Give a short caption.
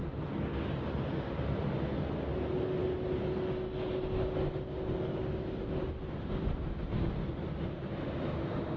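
Airbus A330-323's twin Pratt & Whitney PW4000 turbofan engines at takeoff thrust as the airliner accelerates down the runway: a loud, steady jet noise with a low rumble underneath.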